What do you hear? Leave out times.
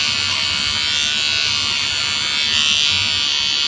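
Small handheld electric pet clipper running with a steady buzz as it trims the fur between a Ragdoll cat's paw pads. The buzz rises and falls a little in level and never stops.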